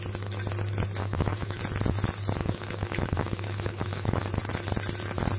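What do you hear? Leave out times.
Mustard seeds crackling and popping in hot oil, the tempering stage that shows the oil is hot enough.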